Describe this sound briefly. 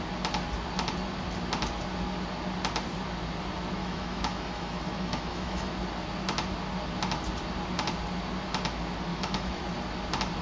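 Irregular clicks of a computer keyboard being typed on, a key or a few at a time, over a steady low hum.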